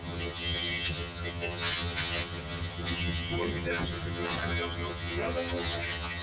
maybachufer, wochenmarkt, obststand - marktaufbau, obststand, mann putzt ananas
09.09.2008, 9:00
vor marktbeginn, obststand, mann bürstet ananas, aufbaugeräusche
before market opening, fruits stand, man brushes pineapples
Berlin, 9 September 2008, 09:00